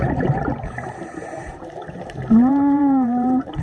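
Underwater audio from a scuba dive: a crackling, bubbling background of the regulator's exhaust bubbles. About two and a half seconds in, a single hum-like tone rises and then holds for about a second before stopping.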